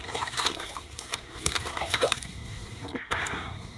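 A hooked small bass splashing at the surface beside the boat: a run of irregular splashes and sharp clicks.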